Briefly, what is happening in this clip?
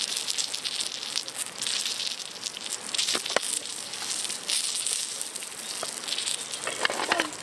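Open wood fire crackling with a steady hiss under a fish grilling in a tray.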